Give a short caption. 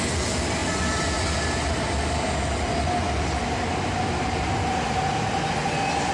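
Coupled E5- and E6-series Shinkansen pulling out along the platform. There is a loud, steady rumble of wheels and rushing air, and the traction motors' whine climbs slowly in pitch as the train gathers speed.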